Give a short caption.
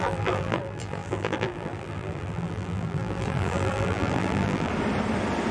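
Komatsu PC200 hydraulic excavator digging with a tilt bucket: its diesel engine running under load with a steady whine from the hydraulics.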